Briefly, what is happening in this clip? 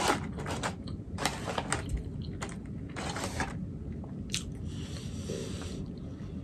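Close-up chewing of a crispy fried chicken sandwich, with several short crunching bursts from the breading.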